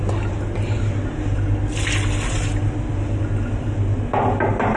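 Water dripping and sloshing in a mug just filled at a kitchen tap. There is a short splash about two seconds in, then a quick cluster of several clunks and splashes near the end.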